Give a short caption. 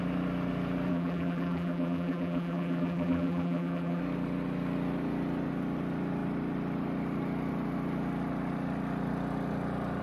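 Poulan Pro snowblower's small single-cylinder engine running steadily.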